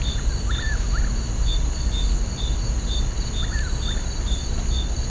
Soundscapes > Urban
AMBSea-Summer Predawn along Intracoastal Waterway, waves lapping, fish jumping, crickets, frogs, passing traffic, passing boat, 445AM QCF Gulf Shores Alabama Zoom F3 with LCT 440 Pure
Predawn along the Instracoastal Waterway. Crickets, waves lapping, passing traffic, passing boat traffic, 4:45AM